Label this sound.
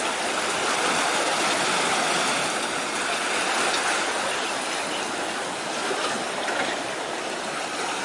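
sea waves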